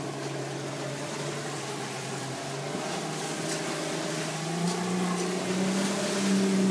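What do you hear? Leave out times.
Outboard motor of a 5.3 m aluminium half-cabin boat running under way through choppy sea, heard from inside the cabin.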